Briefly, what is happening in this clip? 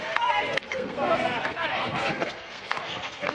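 A basketball game on an outdoor concrete court: the ball bouncing repeatedly and players' feet on the court, with players' voices calling out at intervals.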